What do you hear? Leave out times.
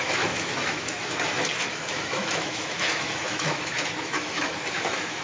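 Hailstorm: a dense hiss of rain and hail, with many sharp ticks of hailstones striking the ground and nearby surfaces.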